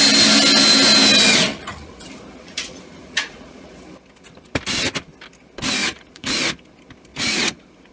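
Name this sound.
cordless drill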